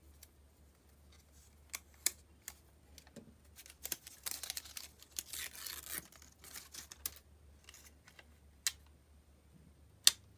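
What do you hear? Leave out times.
Close-up unboxing handling of an Apple iPad box and its accessories: scattered taps and clicks of the tablet, the USB power adapter and the cardboard tray against the desk, with stretches of paper and cardboard rustling and scraping.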